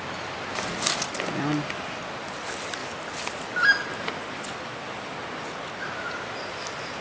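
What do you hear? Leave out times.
Light clicks and knocks of serving tongs on a plate and salad bowl while salad is served, over a steady outdoor background hiss.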